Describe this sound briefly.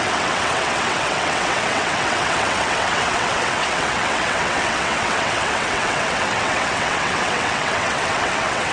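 Heavy rain pouring down steadily on trees and garden foliage, an even, unbroken hiss.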